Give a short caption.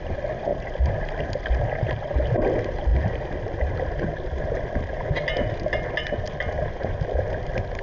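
Muffled underwater sound: water moving and gurgling.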